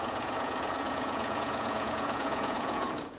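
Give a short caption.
Bernina sewing machine stitching a quarter-inch seam through paper-pieced fabric, running in four stretches with short stops between, its whine wavering as the sewing speed changes.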